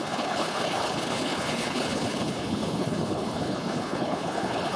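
Surf washing onto the beach: a steady rush of breaking water.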